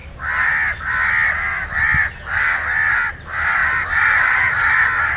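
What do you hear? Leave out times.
A flock of crows cawing.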